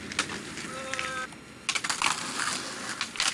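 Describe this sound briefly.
Skateboard wheels rolling hard on concrete, broken by sharp clacks of the board snapping and landing.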